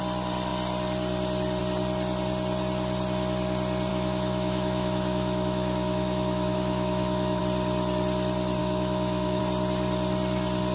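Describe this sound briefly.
Steady motor hum at a constant pitch, a machine running without change.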